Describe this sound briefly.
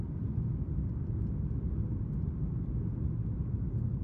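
Steady low rumble of cabin noise inside a Boeing 737-800 on final approach: its CFM56-7B engines and the rushing air, with a faint steady hum over it.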